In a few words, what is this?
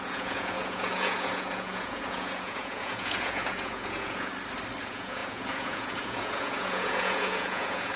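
small gas engine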